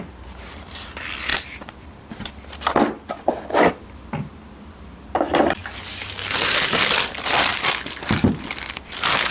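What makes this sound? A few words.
plastic bag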